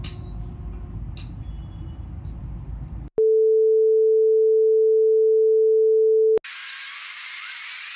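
A steady single-pitch test-tone beep, the loudest sound here, starts abruptly about three seconds in and cuts off sharply about three seconds later. Before it there is low rumbling outdoor noise with a few clicks; after it comes a short burst of hiss.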